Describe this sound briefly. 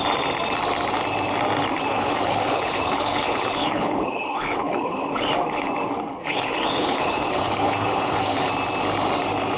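Electric radio-controlled car running across a hard floor, its motor and gears whining up and down in pitch over steady tyre and drive noise.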